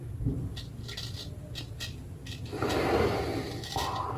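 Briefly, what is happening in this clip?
Straight razor scraping through lathered stubble in many short, faint strokes at an irregular pace.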